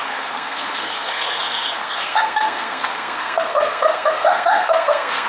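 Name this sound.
puppy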